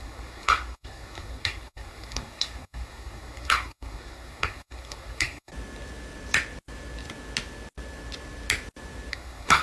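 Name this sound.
diamond painting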